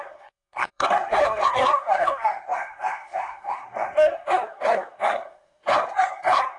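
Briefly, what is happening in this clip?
Dogs barking in quick, loud, repeated runs.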